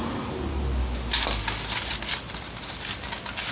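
Handling noise: light rustling and a scatter of faint clicks as a clear plastic bag is moved about, with a brief low hum about half a second in.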